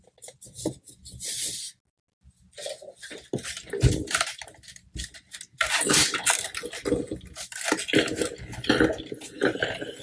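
Soft rustling of denim being handled, then a steam iron set down on a jeans hem on an ironing board with a sharp knock about six seconds in, followed by repeated scraping, rustling strokes as it is pushed over the fabric.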